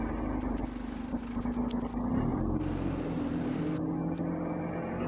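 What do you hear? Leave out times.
A motor vehicle running with a steady low hum.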